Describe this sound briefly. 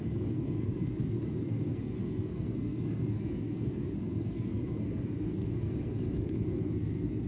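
Boeing 737-800 cabin noise in flight: the steady, dense low rumble of its CFM56 engines and the airflow past the fuselage, with a faint high whine.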